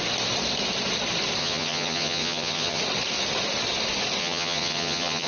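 Steady light rain falling, an even soft hiss with scattered raindrops ticking sharply now and then.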